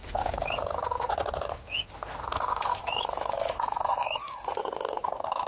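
Red-crowned cranes calling: a run of rattling, trilled calls, each about a second long, with a short high rising chirp about once every second or so.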